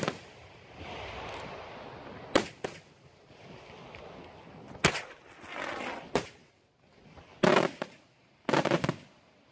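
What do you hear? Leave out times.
Daytime fireworks display: aerial shells bursting overhead in rapid runs of sharp bangs.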